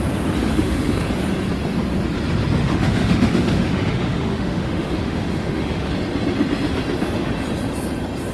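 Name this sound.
freight train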